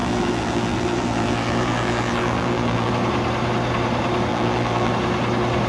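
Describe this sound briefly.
Heavy diesel engine of a tracked TANA shredder running steadily as the machine drives up onto a low-loader trailer.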